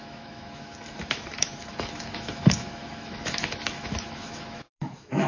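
Scattered light clicks and taps as a dachshund shakes its head about on a rug, one sharper click near the middle. About a second before the end it gives way to low growling from dachshunds playing tug-of-war with a rope toy.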